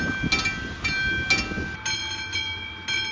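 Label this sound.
crossing bell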